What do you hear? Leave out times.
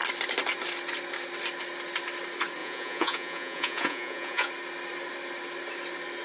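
Knocks, taps and clatter of a knife, a metal plate and kitchen scissors being handled on a wooden cutting board while a raw fish is prepared, over a steady mechanical hum.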